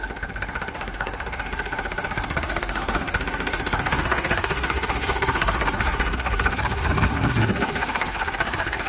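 Mahindra 265 DI tractor's diesel engine labouring under heavy load in first gear low as the tractor struggles to climb a sand dune. The steady engine note grows louder over the first seven seconds, then eases slightly.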